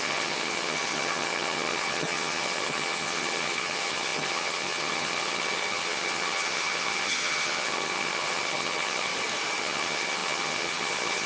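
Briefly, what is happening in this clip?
Steady whirring machinery noise with a constant high whine, typical of a ship's workshop ventilation or running plant.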